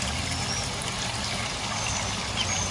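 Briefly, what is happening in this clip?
Shallow stream water trickling steadily under a low rumble, with a few faint, short high chirps.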